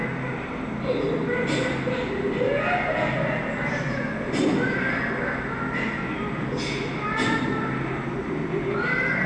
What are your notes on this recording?
Inside the Juli Stoschek Collection building at the basement floor in a corridor with video works during the exhibition - number six: flaming creatures. The sound of six different performance videos presented parallel on screens in a narrow, dark corridor. This recording is part of the exhibition project - sonic states, soundmap nrw - sonic states, social ambiences, art places and topographic field recordings